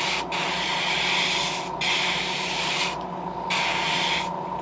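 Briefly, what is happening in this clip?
Airbrush spraying a thin top coat of paint onto a crankbait lure: an air hiss broken by many short pauses as the trigger is let off between passes. A steady low hum runs underneath.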